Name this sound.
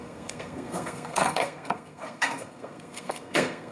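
sewing machine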